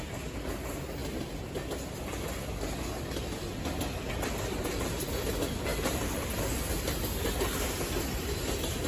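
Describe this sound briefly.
Freight cars (covered hoppers, boxcars and centerbeam flatcars) rolling past on the rails: a steady rumble of steel wheels with clickety-clack over the rail joints.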